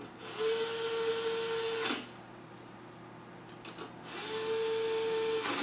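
Cordless power screwdriver running twice for about two seconds each, at a steady pitch, each run cutting off with a short clatter: it is driving in the screws that fasten the patch code decoder unit in a Canon DR-G1130 scanner. Heard played back through computer speakers.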